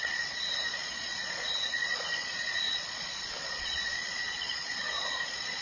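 Night insects chirping and trilling in a steady, high-pitched chorus, with a few short chirps repeating above it.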